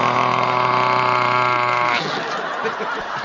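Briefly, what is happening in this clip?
A man's voice imitating loud snoring: two long, steady, droning groans.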